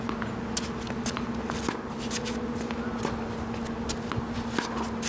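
Tennis ball being hit back and forth in a rally. Two loud racquet strikes, about one and a half and four and a half seconds in, with fainter strikes from the far end of the court in between, over a steady low hum.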